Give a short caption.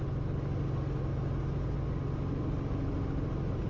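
Helicopter running with a loud, steady low drone of engine and rotor.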